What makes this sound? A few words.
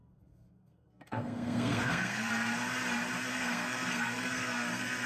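blender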